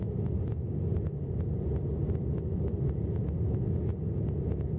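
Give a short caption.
Steady in-flight cabin noise of an Airbus A320 airliner: an even low rumble of engines and airflow heard through the fuselage at a window seat.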